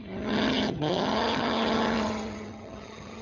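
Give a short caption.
Snowmobile engine running hard and changing revs over and over as it rides through powder.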